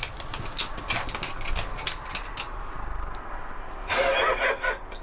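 Irregular clicking and knocking of objects being handled and moved inside an RV trailer, over a steady low hum.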